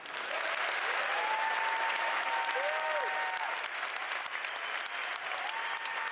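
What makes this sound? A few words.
audience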